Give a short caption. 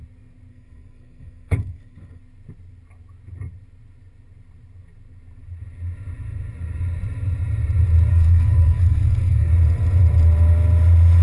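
Wind buffeting and road noise on a camera mounted outside a moving car.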